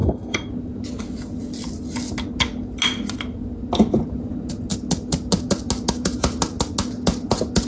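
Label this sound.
funnel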